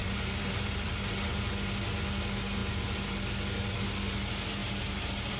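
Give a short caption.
Metal material dryer running steadily, drying wet-separator metal granules: a constant motor hum with a low throb under a strong, even hiss, as the dried granules stream down its outlet chute.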